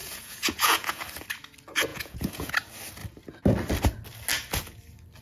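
Bubble wrap crinkling and rustling as bubble-wrapped CD albums are handled and pulled out of a cardboard box, with one sharp thump a little past halfway through as a package is set down.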